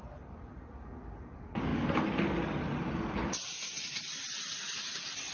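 A handheld steam cleaner's nozzle jetting high-temperature steam: a loud hiss that starts about two seconds in as a duller rush and turns into a high, sharp hiss about halfway through.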